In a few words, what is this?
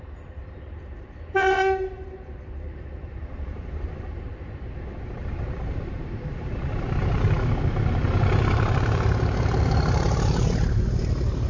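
diesel train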